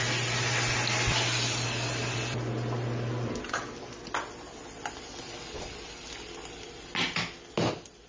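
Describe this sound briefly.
Sliced beef and cheese sizzling on a stovetop griddle.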